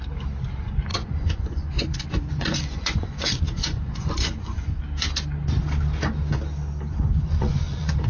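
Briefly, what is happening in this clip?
Scattered plastic clicks and knocks as an intake pipe is worked and pushed back onto a VW Crafter's turbocharger housing, over a steady low hum.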